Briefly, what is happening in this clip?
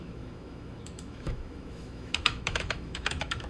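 Typing on a computer keyboard.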